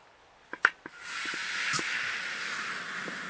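Water from a garden hose nozzle filling a plastic pump-sprayer bottle: after two sharp clicks, a steady rushing hiss of water starts about a second in and keeps going.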